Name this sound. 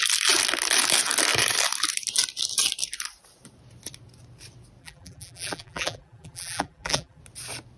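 booster pack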